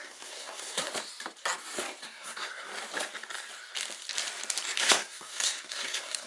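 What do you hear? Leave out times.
Plastic wrapping and cardboard packaging crinkling and rustling as parts are handled in an opened box.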